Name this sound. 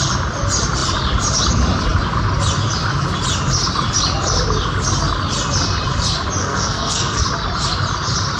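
birds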